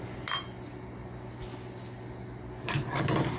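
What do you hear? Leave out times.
Metal probe thermometer knocking against a ceramic plate and countertop as it is handled.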